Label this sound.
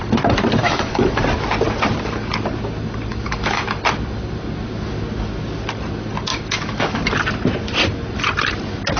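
handling noise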